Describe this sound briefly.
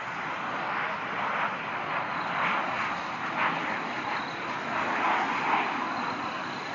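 Boeing 737-800 on final approach.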